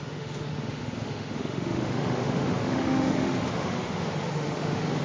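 A motor vehicle's engine passing nearby: a low hum that grows louder through the middle and then eases off.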